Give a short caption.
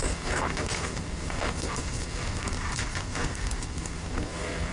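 Plastic cable drag chain links being snapped shut over a laser engraver's wiring harness: an irregular run of clicks and light plastic rattling.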